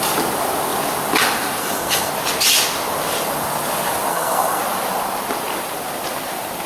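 Steady hiss of room tone with three short knocks about one and a half to two and a half seconds in, the first the sharpest and loudest.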